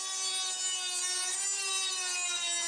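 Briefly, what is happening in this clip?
Dremel rotary tool cutting a sheet-metal rain gutter to length: a high whine whose pitch sags and recovers as the tool is pushed into the metal.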